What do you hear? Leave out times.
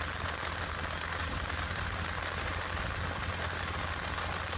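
Small motorcycle engine running steadily at road speed, with wind and road noise, heard from the handlebars.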